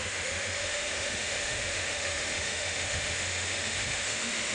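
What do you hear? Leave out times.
Atlas Copco two-speed electric drill running with a twist bit boring into the hard steel wall of an LPG gas cylinder, enlarging pilot holes. The motor whine rises in pitch now and then as the load changes.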